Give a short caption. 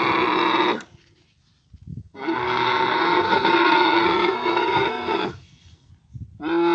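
Dromedary camel bellowing during mating, in long, drawn-out calls.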